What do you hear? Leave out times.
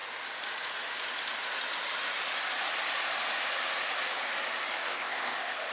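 Lionel model train, a steam-type locomotive pulling box cars, running on the layout's metal track.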